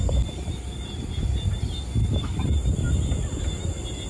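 Evening outdoor ambience: a steady, high-pitched insect trill, like a cricket chorus, over low wind rumble on the microphone, with a few faint short bird calls.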